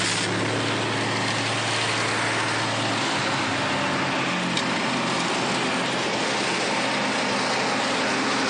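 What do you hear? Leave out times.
Oliver 1800 tractor's six-cylinder engine running steadily.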